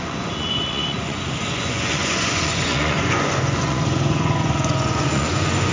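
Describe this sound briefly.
Indian Railways express trains on the line: the coaches of the August Kranti Rajdhani run past and away with a steady rumble of wheels on rails. The noise dips briefly.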